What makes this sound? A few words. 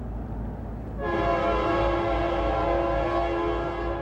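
crossing bell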